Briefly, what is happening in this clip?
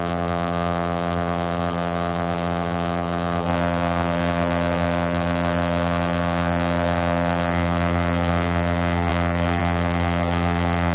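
Rebuilt riding lawn tractor engine running steadily, exhausting through a welded-up muffler.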